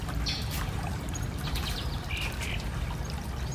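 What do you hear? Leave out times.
A creek's water trickling and flowing steadily.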